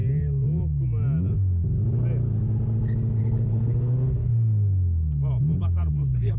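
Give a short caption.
Chevrolet Chevette's four-cylinder engine heard from inside the cabin, accelerating through the gears.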